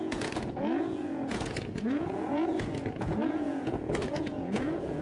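Nissan GT-R twin-turbo V6 revved in quick blips while standing still, about one and a half rev blips a second, each pitch rising then falling. Sharp cracks come between the blips.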